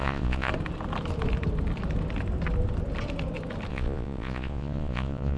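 Mountain bike being ridden, heard from a rider-worn microphone: a steady low rumble of wind and tyre noise with scattered light clicks and rattles from the bike.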